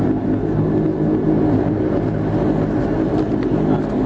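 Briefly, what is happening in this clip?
Dash 8 turboprop engine and propeller running with a steady drone, heard from inside the cabin next to the engine, as the aircraft rolls along the runway after landing.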